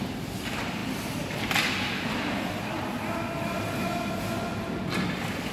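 Youth ice hockey play: skate blades scrape and hiss on the ice in short bursts, the loudest about two seconds in, over a steady background din with faint voices.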